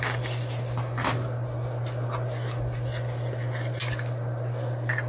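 Handling noise from boxed Zippo lighters and their cases: a few light clicks and taps, with one sharp click a little under one and a half seconds in and another about four seconds in, over a steady low hum.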